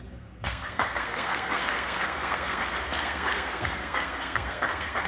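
Audience applauding: a burst of many hands clapping starts suddenly about half a second in and dies down near the end.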